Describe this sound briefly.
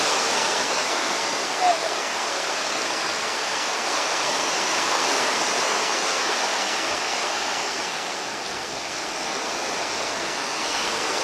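Sea waves washing on the shore.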